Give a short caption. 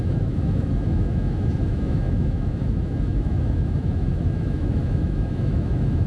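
Steady low drone inside the cabin of an Airbus A320 under power, with a faint steady whine above it and no change in level.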